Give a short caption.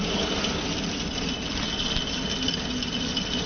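K'Nex model V8 engine running, its motor turning the plastic crankshaft, timing gears, cams and pistons with a steady whirring and a thin high whine.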